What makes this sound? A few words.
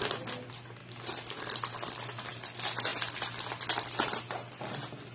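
plastic packaging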